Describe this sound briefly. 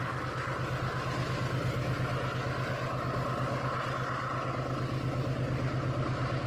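Diesel-electric freight locomotive running under way, a steady low engine drone with the rumble of the train on the rails.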